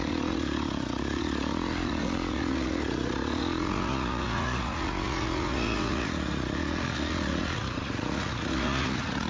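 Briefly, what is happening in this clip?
Enduro dirt bike engine heard from on board while riding, revving up and down as the throttle is worked.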